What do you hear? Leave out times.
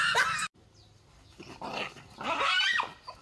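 A dog attacking a stuffed toy tiger, growling and barking in a string of short bursts.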